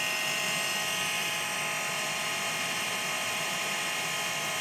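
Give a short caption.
AEG Lavatherm tumble dryer's drive motor running free with its belt off, spinning its fan impeller with a steady whine. It runs properly now that a faulty motor-direction relay on the control board has been replaced.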